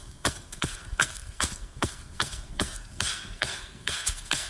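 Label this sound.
hatchet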